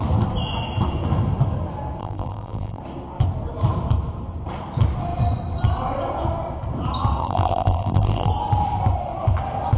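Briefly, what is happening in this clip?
Basketballs bouncing and thudding on a hardwood gym floor during a pickup game, with players' voices calling out indistinctly, all echoing in a large gym.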